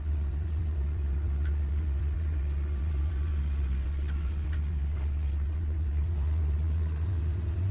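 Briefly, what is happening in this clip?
1967 Chevy C10 pickup's engine heard from inside the cab while driving.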